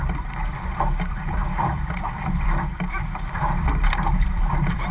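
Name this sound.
canoe paddling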